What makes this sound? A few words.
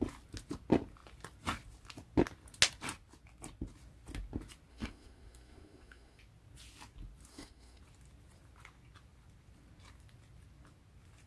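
slime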